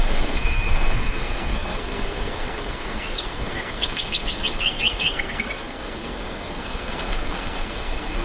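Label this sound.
wind in trees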